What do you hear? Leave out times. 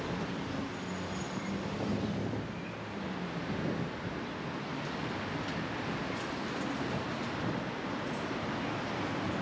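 Steady rumble of passing vehicles.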